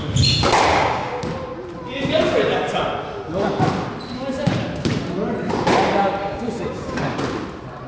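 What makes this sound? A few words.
squash ball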